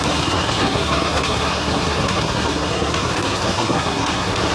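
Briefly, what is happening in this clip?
Large antique tractor engine running at a steady idle, loud and unchanging.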